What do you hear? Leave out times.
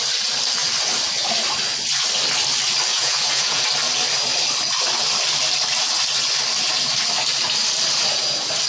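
Water running steadily into a bathtub and splashing over a small dog being washed, a continuous hiss that dips briefly a few times as the stream shifts.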